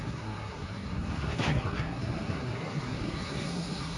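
TIG welding arc burning on a steel pipe joint: a steady hiss over a low hum, with a brief louder rush about one and a half seconds in, as a finishing bead is laid on the pipe test.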